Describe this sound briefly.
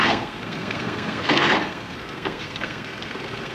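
Ford Ferguson tractor engine running, heard through the hiss of an old film soundtrack.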